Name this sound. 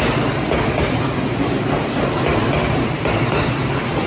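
train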